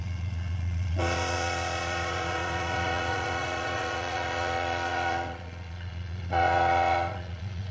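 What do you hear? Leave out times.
Air horn of a BNSF GE ES44AC diesel locomotive sounding the grade-crossing signal.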